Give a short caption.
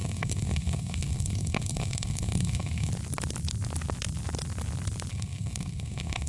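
Wood logs burning in a fireplace: a steady low rumble of flames with scattered sharp crackles and pops.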